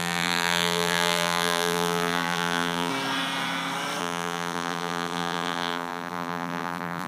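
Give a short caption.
Radio-controlled model aeroplane's engine and propeller droning in flight.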